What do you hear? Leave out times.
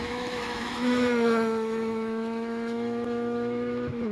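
Rally cars at full throttle on a gravel stage. A Subaru Impreza WRX STI's turbocharged flat-four revs hard past close by and changes gear again and again as it pulls away.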